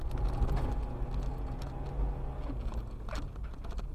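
An off-road vehicle driving over a rocky dirt track, heard from inside the cabin: a steady low engine rumble with scattered knocks and rattles, one louder knock about three seconds in.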